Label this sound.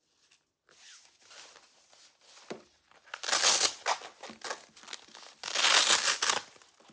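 velcro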